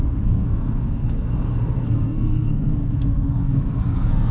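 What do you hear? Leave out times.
Hyundai Creta's 1.5-litre four-cylinder petrol engine and tyres on the road, a steady low rumble of the car driving along, with a brief horn beep late on.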